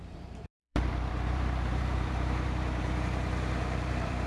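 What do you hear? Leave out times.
Diesel engine of a narrow-gauge railcar idling close by, a steady low hum.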